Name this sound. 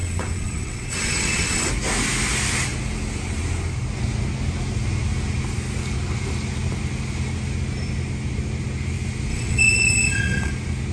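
machinery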